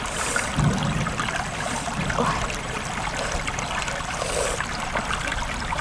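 Shallow stream running over rocks, a steady sound of flowing water.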